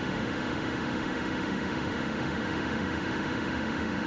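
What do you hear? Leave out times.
Indexable thread mill cutting an external M48x2 thread in ductile cast iron on a CNC milling machine: a steady machining hum of many tones.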